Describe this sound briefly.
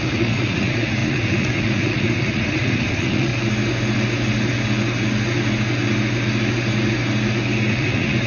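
Longer Ray 5 10 W diode laser engraver running an engraving job: a steady mechanical hum and whir.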